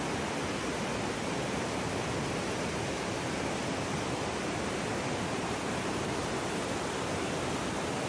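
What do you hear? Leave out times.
Stream water rushing steadily over rocks and boulders in the rapids below a waterfall, an unbroken even rush.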